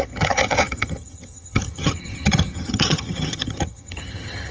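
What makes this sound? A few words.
knocks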